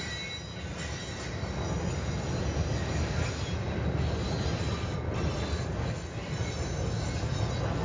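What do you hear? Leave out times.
Two freight trains rolling past side by side, a string of tank cars in front and double-stacked container cars behind. Steel wheels rumble steadily and clack over rail joints, with thin high-pitched wheel squeal over the top.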